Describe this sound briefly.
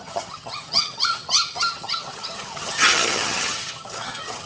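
A flock of chickens clucking and calling, many short calls overlapping.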